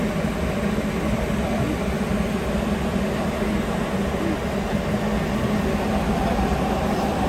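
Sapporo Tōhō Line rubber-tyred subway train running between stations, heard from inside the car: a steady running noise with a low hum.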